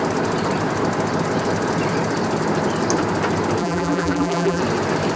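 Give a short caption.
Fishing reel clicking rapidly as line is worked on a hooked fish, over a steady low hum.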